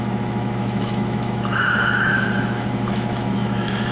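Low steady electrical hum, with a faint soft hiss lasting under a second about two seconds in.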